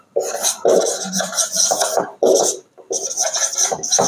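Marker squeaking and scratching across a whiteboard as a word is written, in quick short strokes with a brief pause about three seconds in.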